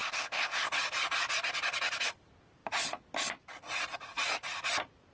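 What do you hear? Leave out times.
Fingernail file (emery board) rubbed in quick back-and-forth strokes along the cut edge of a paper book page, smoothing off the rough cut.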